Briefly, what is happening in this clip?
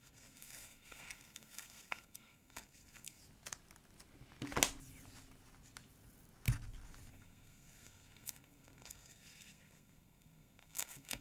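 Pages of a thick collage art journal being turned and handled, with crisp paper rustling and crinkling of the layered, stuck-on paper. A few sharper taps stand out along the way.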